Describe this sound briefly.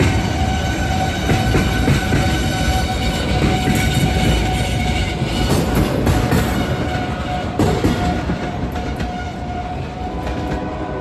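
Cars of a short CSX manifest freight train (refrigerated boxcars, a covered hopper and tank cars) rolling past, their steel wheels clicking and clacking over the rail joints above a low rumble, with a steady high tone underneath.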